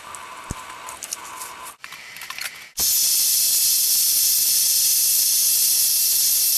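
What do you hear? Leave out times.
Tabletop handling noise with scattered clicks.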